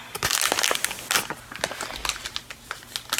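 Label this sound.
candy wrapper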